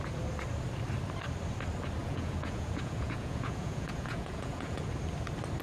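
Baby woolly monkey kissing a person's cheek and ear: a series of small smacking clicks, sparse at first, then quicker and louder from about four seconds in.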